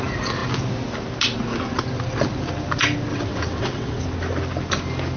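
Close-miked mouth clicks and smacks of a person eating, with three sharper clicks about a second and a half apart and softer ticks between them.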